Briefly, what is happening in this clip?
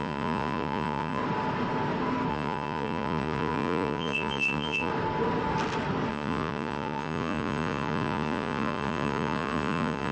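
Commuter train running steadily at speed, heard from the front cab: a constant rumble and rail noise with a steady whine.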